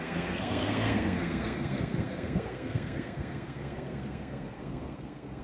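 A motor vehicle passing on the street, its low engine hum and tyre noise swelling about half a second in and then slowly fading.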